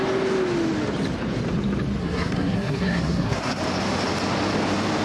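A motor vehicle driving along a dirt road, its engine and road noise heard from inside. The engine note drops about half a second in, then holds steady.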